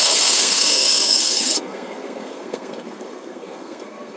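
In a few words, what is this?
cordless drill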